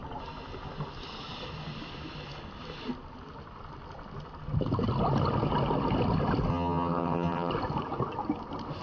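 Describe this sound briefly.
Scuba diver breathing through a regulator underwater: a soft hissing inhale.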